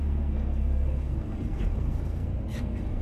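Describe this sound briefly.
Doosan DX55 mini excavator's diesel engine running steadily under load while the bucket digs into compacted gravel, with a few sharp clicks and knocks from the bucket and stones.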